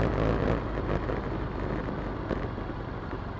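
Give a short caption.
2010 Triumph Bonneville T100's parallel-twin engine running at low speed as the bike pulls in.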